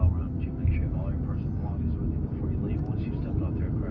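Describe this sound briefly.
Boeing 737 cabin during taxi: the steady low rumble of the jet engines at idle and the wheels rolling, slowly getting a little louder, with passengers talking indistinctly over it.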